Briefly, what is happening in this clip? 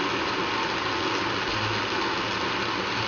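Countertop blender motor running steadily as it churns a thick, gelatinous hydrogen-peroxide and xanthan-gum paste.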